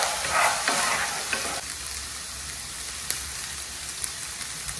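Sofrito of onion and bell pepper in achiote butter sizzling in a frying pan, with a spatula stirring and scraping through it a few strokes in the first two seconds; after that only a steady soft sizzle as it keeps frying down.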